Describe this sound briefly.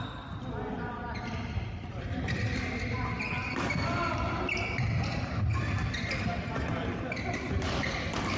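Sharp shuttlecock hits off badminton rackets, scattered and irregular, from play on the surrounding courts, over people talking in a large, reverberant sports hall.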